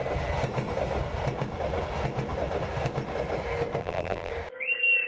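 A train rolling on the rails, its rumble and wheel clatter steady. About four and a half seconds in, the rumble cuts off and a single high, shrill, slightly falling tone begins.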